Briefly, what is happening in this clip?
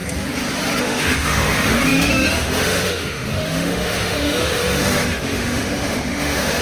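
A vehicle engine revving hard, its pitch rising and falling several times over a steady rush of noise, with spinning tires squealing as in a burnout.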